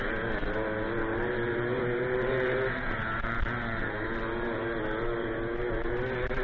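Small two-stroke moped engine revving hard under load while riding, its pitch climbing, easing off about halfway through, then picking up again.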